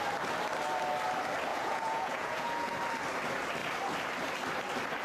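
Audience applauding, a steady crackle of many hands clapping.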